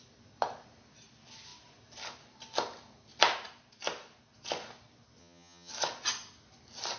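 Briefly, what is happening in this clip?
Broad-bladed kitchen knife dicing a red bell pepper on a wooden cutting board.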